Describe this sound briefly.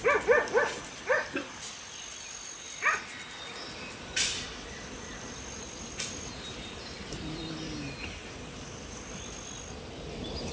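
A dog barking faintly.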